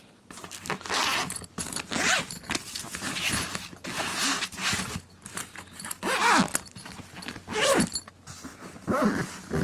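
Zipper on a padded guitar gig bag being pulled closed in a series of short strokes with brief pauses, as the zip is worked around the guitar's body.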